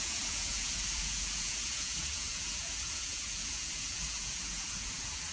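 Oxygen from an Air Products Integra cylinder's built-in regulator hissing steadily as it escapes through the unlit oxy-acetylene torch. The low-pressure flow is being judged by ear from this hiss because the regulator's gauge is too coarse to read a few psi.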